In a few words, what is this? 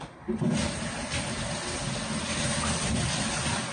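water tap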